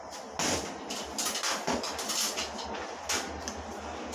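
Metal door frame knocking and clinking against the doorway as it is worked into place: a handful of sharp, irregular metallic knocks, the loudest about half a second in.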